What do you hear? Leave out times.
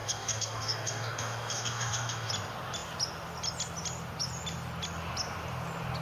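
Red-bellied woodpecker pecking at tree bark: irregular sharp taps.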